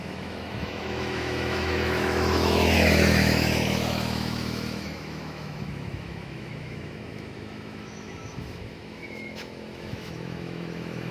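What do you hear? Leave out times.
Motor vehicles passing on the road, engine and tyre noise under a steady low engine drone.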